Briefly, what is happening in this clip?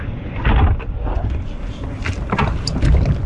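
Knocks and thumps as heavy batteries and gear are handled between an inflatable dinghy and a catamaran's stern steps, over a steady low rumble.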